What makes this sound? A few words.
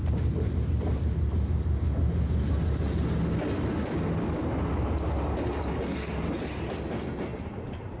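freight train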